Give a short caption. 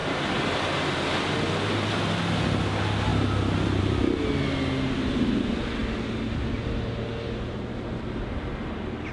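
Four Winns H200 bowrider's MerCruiser 4.3-litre V6 sterndrive running at planing speed, heard from the shore with the hull's wash hissing across the water.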